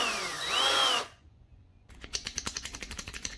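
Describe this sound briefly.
Cordless drill with a small bit boring joint-pin holes in a poplar wood lure segment: a short run.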